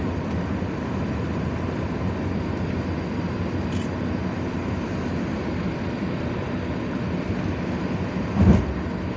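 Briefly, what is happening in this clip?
Steady low rumble of road and engine noise inside a car cruising along a highway, tyres running on asphalt.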